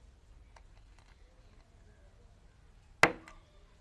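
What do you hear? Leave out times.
Small hammer tapping a nitrous oxide cracker to pierce the gas cartridge.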